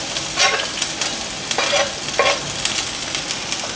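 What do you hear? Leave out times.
Chopped red onions sizzling in hot oil in a frying pan on a gas hob, with scattered scrapes and taps as more onions are tipped in from a wooden board and stirred.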